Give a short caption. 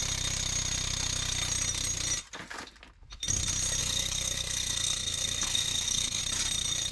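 Jackhammer breaking up rock, running in long stretches with brief stops and restarts several times.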